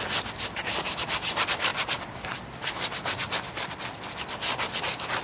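Hands rubbing a damp grey squirrel hide back and forth on a plastic tarp, working tanning solution into it, in quick scratchy strokes several times a second.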